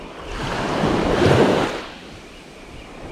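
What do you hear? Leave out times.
Small waves breaking and washing up a sandy beach.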